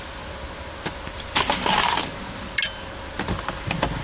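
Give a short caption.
Light, irregular clicks and rattles of a 5mm Allen key and small bolts being worked and handled in a car's plastic interior door pull, with a few sharper single clicks.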